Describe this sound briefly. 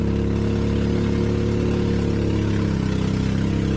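Outrigger boat's engine running steadily under way, its pitch shifting slightly a few times.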